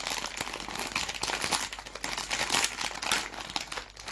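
Plastic snack-bag wrapper crinkling as hands handle and turn it over, a continuous run of small crackles.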